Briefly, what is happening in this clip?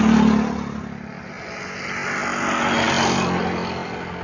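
Motor vehicles passing on a nearby road.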